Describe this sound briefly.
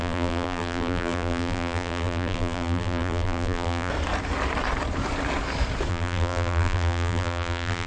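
Wind buffeting the microphone during a bicycle ride, a steady low rumble over road and tyre noise with a faint steady hum.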